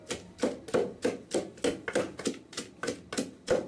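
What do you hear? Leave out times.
Wooden pestle pounding chopped green vegetables in a heavy mortar.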